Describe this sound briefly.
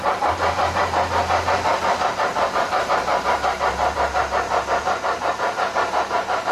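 HO-scale model tank-car train running along the track, its wheels clicking in a fast, even rhythm.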